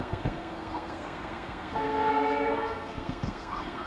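Diesel locomotive horn, an EMD WDP4 with a twin-tone long-hood horn set, sounding one short blast of about a second, about two seconds in. It is heard from a distance, faint against the background.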